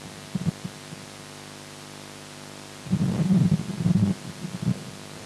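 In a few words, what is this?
microphone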